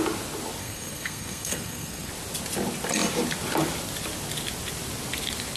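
A few light, separate clicks and knocks of handling, the clearest a little under three seconds in, as a small two-stroke engine crankcase and a screwdriver are moved about on a bare aluminium plate, with a short scrape near the end.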